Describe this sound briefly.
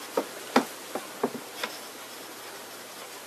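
Medium-nib fountain pen writing cursive on paper: a faint, steady scratch of the nib through the strokes.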